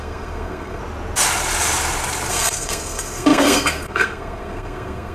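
Cookware handled on a gas stove: foil-wrapped butter rubbed over a nonstick kadai, a hiss lasting about a second and a half, then a sharp clank of pot and lid near three and a half seconds in, with a lighter click just after.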